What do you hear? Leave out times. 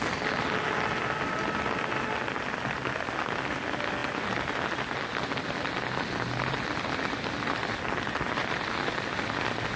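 Heavy rain pattering steadily onto standing floodwater.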